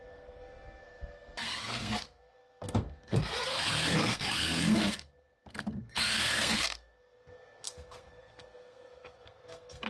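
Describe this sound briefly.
Ryobi cordless impact driver running in three short bursts on the screws that hold a pine board down.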